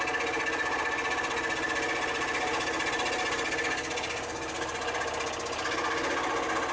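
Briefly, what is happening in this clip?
PS Wood scroll saw running with a number 5 Super Sharp blade cutting through pine.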